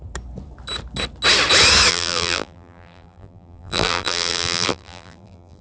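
Power screwdriver running twice, about a second each, the first run slightly longer, as it backs screws out of the rear cover of an old Jeep ZJ fog light housing. A few light clicks of handling come before the first run.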